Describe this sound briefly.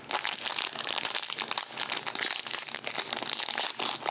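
Foil trading card pack wrapper crinkling and crackling continuously as it is torn open and the cards are pulled out of it.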